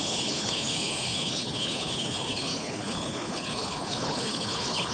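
Outdoor ambience: small birds chirping and trilling over a steady low background noise.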